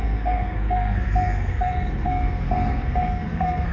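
Railway level-crossing warning bell ringing, an even, high ding a little over twice a second, over a steady low rumble.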